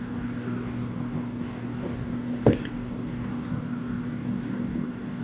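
Steady low electrical hum with a faint whine that slowly rises and falls, broken by one sharp click about two and a half seconds in and a smaller click near the end, as the plastic miniatures and their packaging are handled.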